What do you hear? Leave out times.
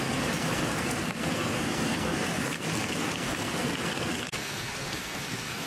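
Steady rush of running water, as from a forest stream over rocks.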